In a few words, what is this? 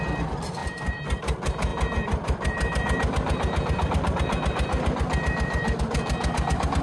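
diesel engine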